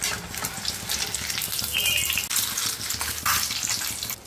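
Samosas deep-frying in medium-hot oil: a steady sizzle with small crackles. There is one sharp click about three and a half seconds in.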